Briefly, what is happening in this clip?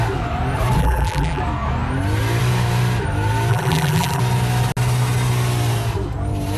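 Drift car's engine heard from inside the cabin, held at high revs with brief dips in pitch as the throttle comes off and on, over loud tyre and road hiss.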